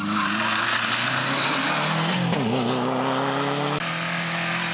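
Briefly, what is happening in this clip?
Rally car engines running hard at full throttle as cars pass at speed, with pitch climbing and dropping through gear changes.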